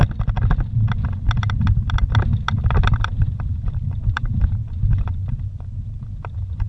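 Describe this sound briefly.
Vehicle driving over a rough dirt road, heard from inside the cab: a steady low rumble of engine and tyres, with frequent short rattles and knocks from the bumpy track.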